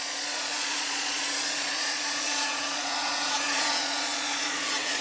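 Handheld hair dryer running steadily: an even rush of blown air with a steady motor hum underneath.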